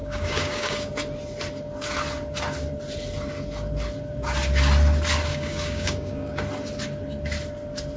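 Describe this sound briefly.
Dry yufka pastry sheets being torn into pieces and laid in a pan by hand: faint papery rustling and crinkling, with many small crackles, over a steady faint tone.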